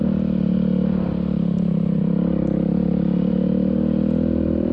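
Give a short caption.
Dirt bike engine running under steady throttle while riding, its pitch rising and falling with speed, heard from the rider's helmet.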